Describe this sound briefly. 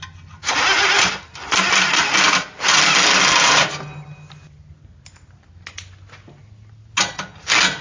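Cordless drill running in a series of bursts as it drives the screws of hose clamps tight around a mower muffler's heat shield, clamping the shield down so it stops rattling.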